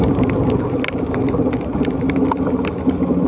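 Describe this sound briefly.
Motorcycle engine running at road speed, its note stepping up and down a few times with the throttle, over the hiss of rain and tyres on the wet road, with sharp ticks of raindrops in the first part.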